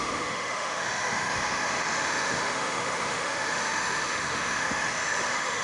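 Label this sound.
hand mixer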